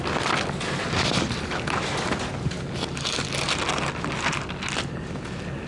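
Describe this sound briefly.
Pages of a Bible being leafed through: a series of short papery swishes and soft crinkles with quiet gaps between.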